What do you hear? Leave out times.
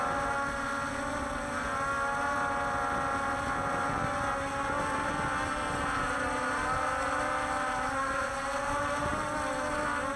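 Quadcopter drone's motors and propellers whining steadily at close range, several pitches wavering up and down together as the rotor speeds shift while it flies, over a low rumble of wind on the microphone.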